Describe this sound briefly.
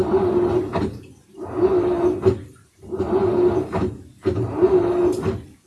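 Samsung washing machine in its wash cycle.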